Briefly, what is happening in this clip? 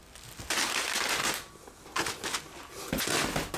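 Plastic packaging and bubble wrap crinkling and rustling in repeated bursts as packages are handled and unwrapped, with short quiet gaps between.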